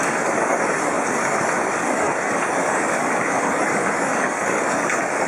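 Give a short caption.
Tsunami floodwater surging through a town, with a loud, continuous roar of rushing water and churning debris as wooden houses are crushed and swept away.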